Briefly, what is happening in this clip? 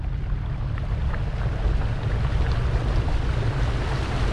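Flood water surging and splashing along the side of a Volvo 850 estate as it wades through deep water.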